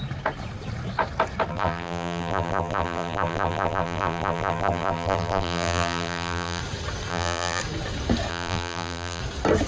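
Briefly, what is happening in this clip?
Cleaver chopping onion on a wooden cutting board.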